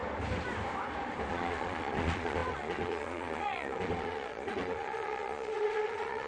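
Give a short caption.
Vancouver SkyTrain car with linear-induction motors running along the elevated guideway, heard from inside the car. A steady motor whine sits over a constant wheel-and-track rumble.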